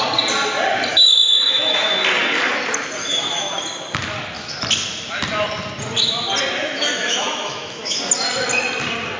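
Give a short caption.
Basketball being dribbled and bounced on a gym's hardwood floor during a game, with players' voices calling out, all ringing in a large echoing hall.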